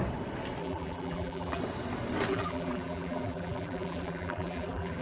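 Marble rolling pin rolling out soft noodle dough on a floured wooden cutting board: a soft steady rumble with a few light knocks.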